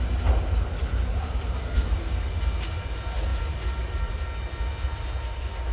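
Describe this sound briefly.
Container freight train wagons rolling away along the track: a low, steady rumble that slowly fades.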